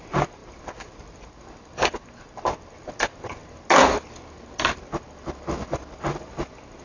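Plastic cottage cheese tub being handled and opened: scattered light clicks and plastic rustles, with one louder sharp click about four seconds in.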